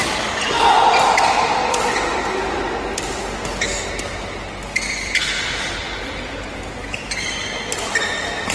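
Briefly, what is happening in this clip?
Busy sports-hall sound: sports shoes squeak sharply on the court floor several times, mixed with sharp knocks and faint voices echoing in the large hall.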